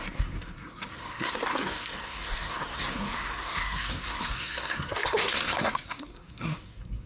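Water splashing as a hooked peacock bass thrashes at the surface near the boat, with the loudest splash about five and a half seconds in.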